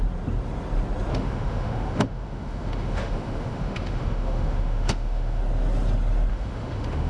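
Steady low rumble of a car driving, heard from inside the cabin: engine and tyre road noise, with a few brief clicks.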